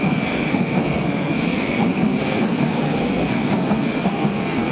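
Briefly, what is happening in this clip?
Moscow Metro train running.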